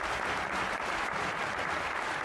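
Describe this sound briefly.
Applause from a crowd.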